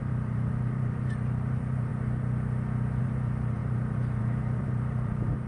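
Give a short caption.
Engine running steadily at idle, a constant low hum with no change in speed.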